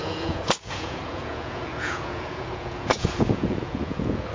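A single sharp bang about three-quarters of a second in, then a quick run of sharp knocks a little after three seconds, over a steady low rumble.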